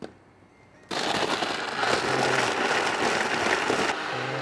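Electric countertop blender switched on about a second in, crushing ice in almond milk: a loud grinding rattle of ice against the blades that turns a little smoother and steadier near the end.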